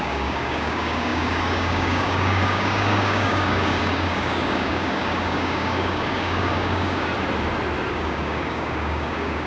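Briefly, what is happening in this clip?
City street traffic.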